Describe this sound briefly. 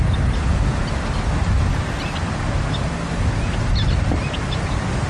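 Low, uneven rumble of a distant train working at full throttle: Union Pacific 4-8-4 steam locomotive 844 with EMD DDA40X diesel 6936. Small birds chirp faintly over it now and then.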